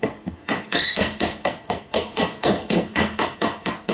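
A fork pricking holes in an unbaked pie crust, its tines tapping against the pie plate in a quick, even run of about five taps a second. This is docking the crust so it won't bubble up in the oven.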